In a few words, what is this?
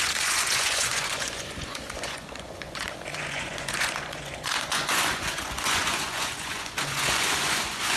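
plastic wrapping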